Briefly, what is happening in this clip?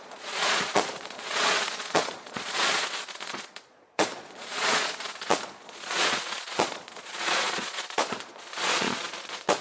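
Fireworks display.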